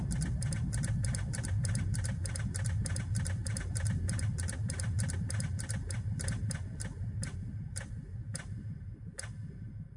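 Outro of a dance-pop remix: a fast, even clock-ticking effect over a low bass pulse. Near the end the ticks thin out to a few spaced ones, and the track fades away.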